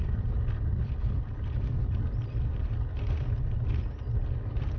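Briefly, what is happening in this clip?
Wind buffeting the microphone of a gravel bike's action camera on a dirt track, a steady low rumble with scattered rattles and knocks from the bike over the rough ground.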